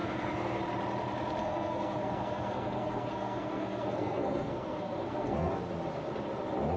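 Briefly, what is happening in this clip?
Hangkai 15 hp two-stroke outboard motor running steadily with its lower unit in a tub of water.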